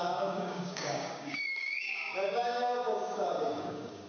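A man's voice speaking, broken about one and a half seconds in by one short, high whistled note that rises slightly and then holds for about half a second.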